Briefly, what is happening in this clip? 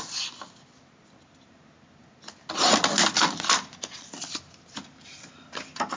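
Sliding paper trimmer cutting cardstock.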